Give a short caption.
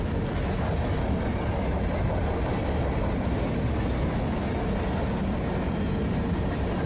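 Freight train cars rolling past: a steady, loud rumble of steel wheels on the rails that holds evenly throughout.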